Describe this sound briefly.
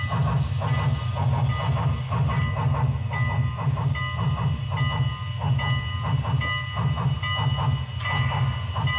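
Sound-equipped HO scale model of a Norfolk & Western class A 2-6-6-4 steam locomotive (Broadway Limited Paragon3) running with a train: a steady rhythm of recorded steam exhaust chuffs from its onboard speaker over a continuous rumble.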